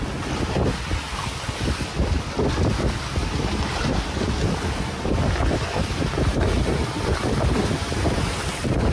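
Strong wind buffeting the microphone aboard a sailing yacht in rough sea, coming in irregular gusts, with waves rushing along the hull.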